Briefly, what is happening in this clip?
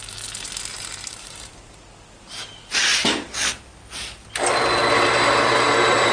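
Portable metal-cutting bandsaw: a few knocks over the motor's low hum.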